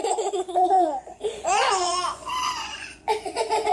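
A baby and a toddler laughing together in loud, giggly bursts, with a high squealing laugh about two seconds in.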